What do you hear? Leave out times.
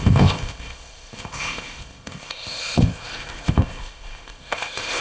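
Stiff new Red Wing leather work boots being handled on a workbench, picked up and turned over, with several dull thumps and knocks and rustling of leather in between.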